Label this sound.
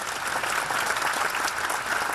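applause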